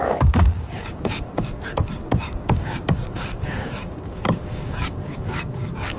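A heavy wooden thud about half a second in, a mallet driving a wooden stake into the ground. Then a run of sharp knocks and scraping: stone blades chopping and scraping meat on a stone slab.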